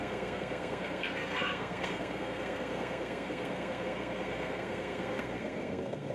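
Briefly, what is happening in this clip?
Bobcat 320 mini excavator's diesel engine running steadily.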